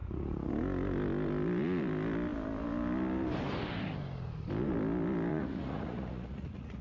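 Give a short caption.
Motocross dirt bike engine revving up and shutting off again and again as it is ridden round the track.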